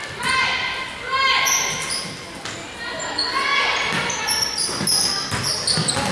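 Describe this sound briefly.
A basketball being dribbled and bounced on a hardwood gym floor during live play, amid indistinct voices of players and spectators, echoing in a large gymnasium.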